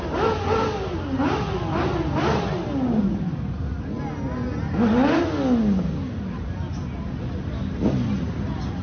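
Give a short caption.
Motorcycle engines revving and riding past, their pitch sweeping up and down several times.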